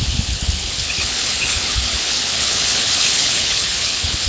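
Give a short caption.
Outdoor nature ambience: leaves rustling in a breeze, with a few faint bird chirps.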